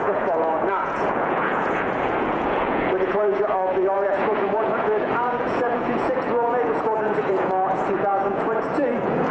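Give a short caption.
Indistinct voices with no words made out, over a steady rushing background noise.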